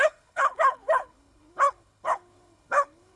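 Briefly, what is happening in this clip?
Buckley mountain feist pup barking at squirrels caged in a wire tube, baying at its quarry: two single sharp barks.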